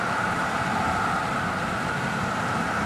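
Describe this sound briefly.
Jet airliner engines running on the runway: a steady whine over a noisy roar.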